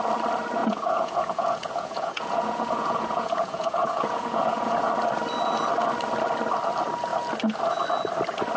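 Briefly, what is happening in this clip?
Underwater sound picked up by a camera while snorkeling: a steady, muffled wash of water with a steady hum-like tone that comes and goes.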